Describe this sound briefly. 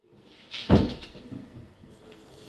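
Kitchen sink sounds.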